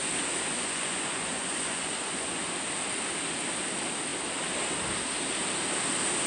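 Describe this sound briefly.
Steady outdoor rushing noise that swells a little now and then, with a steady high hiss above it; the foraging sparrow makes no call that can be heard.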